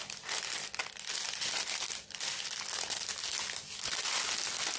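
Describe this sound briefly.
Clear plastic packaging being handled and crinkling, an uneven crackle that keeps going as the bags and film are shifted and folded.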